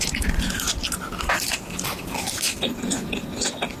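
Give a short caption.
Close-miked mouth eating sounds: bites, wet clicks and smacks, and crunches in irregular bursts over a steady low hum.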